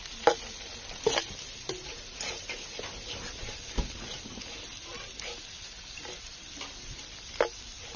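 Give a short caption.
Banana skipper caterpillars sizzling as they fry in a wok-style pan, with a metal ladle scraping and clinking against the pan as they are stirred.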